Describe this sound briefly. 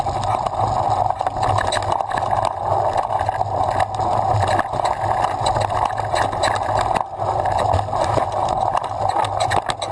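Mountain bike descending a rough dirt trail: a steady rumble of tyres and wind with frequent knocks and rattles from bumps in the track.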